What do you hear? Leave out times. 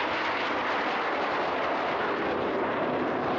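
A close formation of Aermacchi MB-339 single-turbojet trainers flying past, a loud, steady jet engine noise.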